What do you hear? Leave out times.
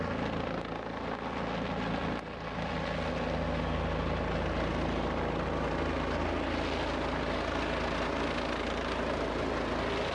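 Bell 429 twin-turbine helicopter close overhead, descending to land on a rooftop helipad, its rotor and engines loud and steady.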